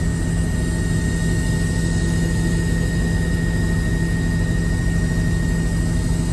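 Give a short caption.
Helicopter in flight heard from inside the cabin: a loud, steady low drone of the rotors and engine with a thin, constant high whine above it.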